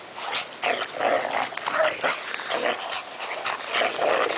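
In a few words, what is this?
dog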